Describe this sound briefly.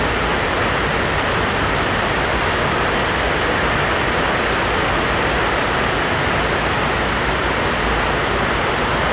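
Steady hissing background noise, even in level throughout.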